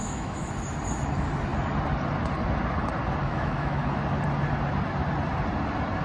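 Electric trains at a station platform: a London Northwestern Railway electric multiple unit running past, then an Avanti West Coast Class 390 Pendolino standing at the platform with a steady low electrical hum.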